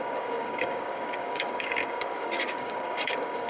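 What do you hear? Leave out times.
A small cordless electric screwdriver whirring in short spells as it drives screws into particleboard furniture panels, between knocks and clatter of the wooden boards being handled and set in place.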